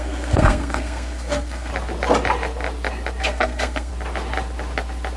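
Whiteboard eraser wiping the board in faint, brief rubbing strokes, after a single knock under half a second in, over a steady low hum.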